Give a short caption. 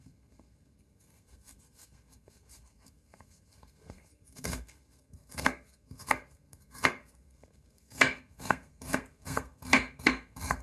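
A kitchen knife cutting a red onion on a wooden cutting board.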